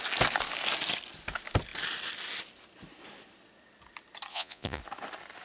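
Plastic shrink wrap crinkling and tearing as a sealed hockey card hobby box is unwrapped by hand, with a few light knocks of the box being handled. The rustling dies down about halfway through, then comes back as scattered crinkles with a soft knock near the end.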